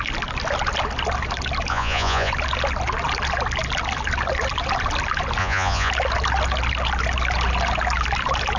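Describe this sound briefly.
Shallow, rocky stream running over stones: a steady, even splashing and trickling of water.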